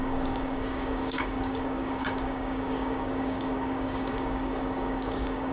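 Computer mouse clicking: about ten scattered single clicks, the loudest about a second in, over a faint steady hum.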